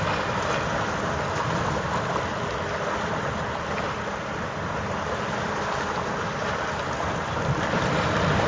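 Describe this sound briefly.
Wind buffeting the microphone over a steady low mechanical hum that carries a few held tones.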